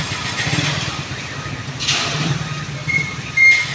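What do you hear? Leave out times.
An engine running with a steady, pulsing low hum under a hiss of street traffic.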